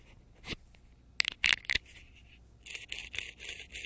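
Water-damaged handle-shaft ball bearing from a Shimano Tranx 500 reel spun by hand on a bearing tool. A few clicks first, then from about three seconds in a rough, gritty crackle, 'crispy': the sign of a bearing that has gone bad from water getting in.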